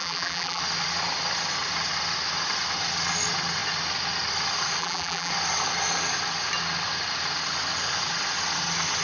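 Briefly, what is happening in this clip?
Wood lathe running with a steady hum while a hand-held turning tool cuts into the spinning wooden goblet blank, giving repeated bursts of scraping cutting noise as the tool bites.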